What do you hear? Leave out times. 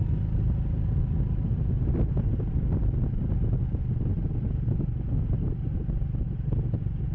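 Motorbike engine running steadily while riding, a constant low drone.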